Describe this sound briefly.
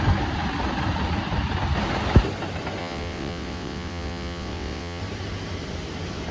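Motor vehicle engine noise in three abruptly spliced stretches: a steady low rumble with a hum while moving.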